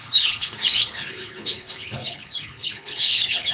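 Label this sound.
bird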